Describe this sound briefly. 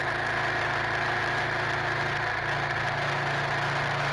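Suzuki V-Strom 650's 645 cc V-twin engine running steadily while riding, heard from low on the front crash bar.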